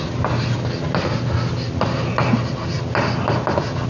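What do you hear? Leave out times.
Chalk writing on a blackboard: about ten short, sharp taps at uneven intervals, with faint scratching between them.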